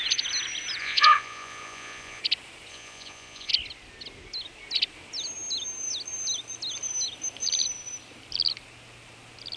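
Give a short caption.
Wild birds singing: a chorus of short high chirps with repeated high trills.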